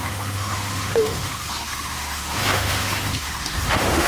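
Trickling, running water over a low steady hum, with a short falling-then-rising blip about a second in and two brief rushes of noise near the end.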